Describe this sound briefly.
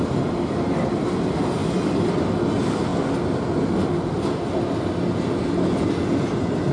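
Autorack freight cars rolling past on steel wheels: a steady rumble and clatter of the train on the rails.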